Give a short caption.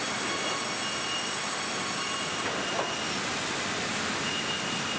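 Loud, steady din of a sawmill's main production line: saws, conveyors and rollers running together, with short high-pitched whines now and then.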